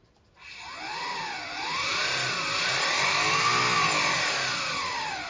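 Homemade optical engine-sound generator imitating a Subaru EJ20 flat-four with equal-length exhaust: laser-read spinning cardboard discs drive a speaker that rings a can for a metallic tone. It starts about half a second in and is revved up and down, two short blips and then a longer rise peaking about three and a half seconds in, before falling back to a steady idle near the end.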